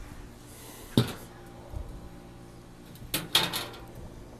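Sharp metal clanks as the steel grates and parts of a Weber Smokey Mountain charcoal smoker are handled and set in place: one clank about a second in, then a quick cluster a little after three seconds.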